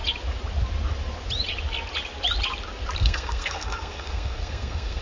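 Hands sloshing and splashing in shallow muddy water while picking freshwater snails off the bottom. A few short bird chirps come and go.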